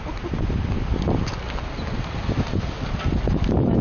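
Wind buffeting the handheld camera's microphone as a low, gusting rumble, with a few short indistinct sounds, the loudest near the end.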